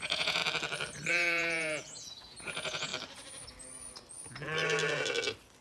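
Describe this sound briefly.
Zwartbles sheep bleating.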